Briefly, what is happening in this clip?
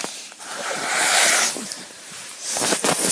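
Handling noise from a phone camera being picked up and adjusted: jacket fabric rustling against the microphone.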